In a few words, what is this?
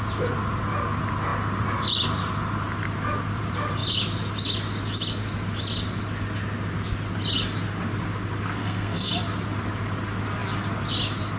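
dog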